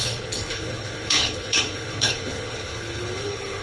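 A steel spoon stirs and scrapes coriander and cumin seeds being dry-roasted on a flat griddle (tawa). The seeds shift over a steady low hiss, with a few sharper scrapes and clicks of the spoon on the pan in the first half.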